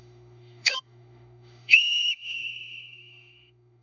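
A short click, then a single steady high-pitched tone that sounds loud for about half a second and then fades away over about a second.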